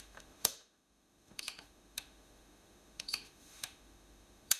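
Plastic clicks of an EKF AVDT-63 RCBO being switched back on and a Sonel MRP-200 tester's buttons being pressed, with two short high beeps from the tester. Near the end comes a sharp snap as the breaker trips during the trip-time test at twice the rated residual current.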